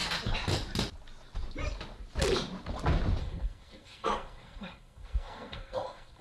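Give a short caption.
Staged fistfight scuffle: irregular sudden thumps and bumps of blows and bodies, with short grunts.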